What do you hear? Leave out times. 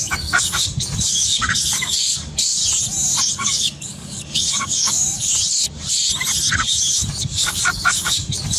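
A young macaque screaming in distress, shrill cries repeated almost without a break.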